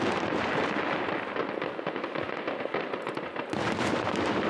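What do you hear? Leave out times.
Aerial fireworks display.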